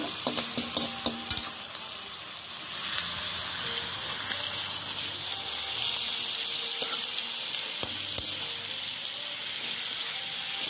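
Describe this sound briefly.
Salmon heads sizzling in hot oil with sautéed onion, garlic and tomato, seared briefly to take away the fishy smell, while a metal spatula taps and scrapes against the pan.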